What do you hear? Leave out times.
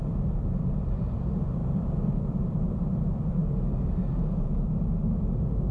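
Steady low rumble of a car driving at an even speed on a paved road, heard from inside the cabin: road and engine noise.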